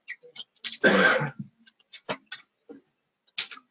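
A person coughs once, harshly, about a second in, the loudest sound here, amid scattered short clicks and hisses.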